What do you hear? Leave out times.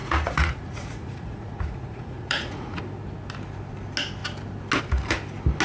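Gloved hands handling a paper booklet and a plastic Blu-ray case: pages rustling and flicking, with scattered sharp clicks and taps, over a low steady hum.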